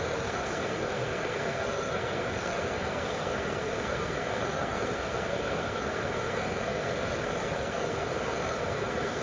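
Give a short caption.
Vevor 5 kW diesel air heater running steadily on full power: an even whoosh of its blower fan and burner, with faint regular ticks of the fuel pump.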